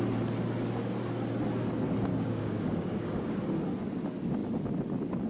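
Off-road vehicle driving through a flooded, water-filled track: the engine's steady hum with water churning and splashing around it and wind buffeting the microphone. The engine hum drops away about one and a half seconds in, leaving the rush of water and wind.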